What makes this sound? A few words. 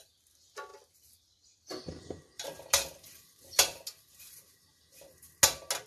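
wok utensils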